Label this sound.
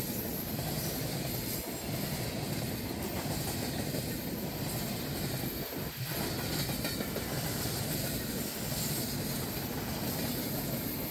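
freight train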